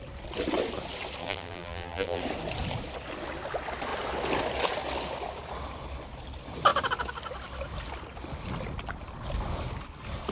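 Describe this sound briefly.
Water splashing and churning as a hooked Asian seabass (siakap) thrashes hard at the line, in uneven surges.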